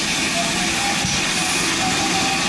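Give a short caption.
GWR steam locomotive moving slowly tender-first past the platform, hissing steam.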